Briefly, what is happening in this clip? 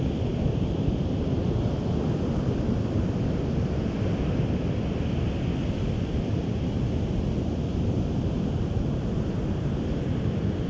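Pacific Ocean surf breaking on the beach, a steady rush of waves, with wind buffeting the microphone.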